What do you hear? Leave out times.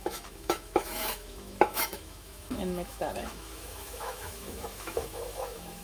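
Chopped onion, scallion and hot pepper sizzling in hot oil in a frying pan.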